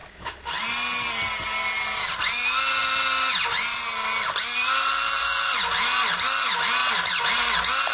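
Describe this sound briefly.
Electric drive motor and gearbox of a toy radio-controlled military truck whining, the pitch rising and falling as the throttle is worked.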